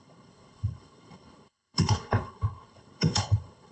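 Computer mouse buttons clicking. A soft knock comes just under a second in, then sharp clicks in quick clusters about two seconds in and again a little after three seconds.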